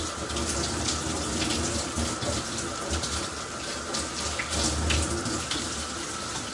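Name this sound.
water tap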